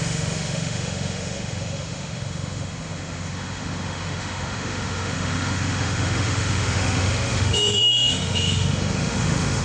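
Steady low rumble of motor vehicles going by, with a short high-pitched toot about eight seconds in, sounding twice in quick succession.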